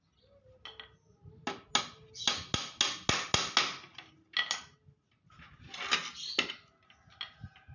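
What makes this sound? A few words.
hammer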